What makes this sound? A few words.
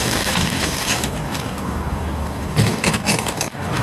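motor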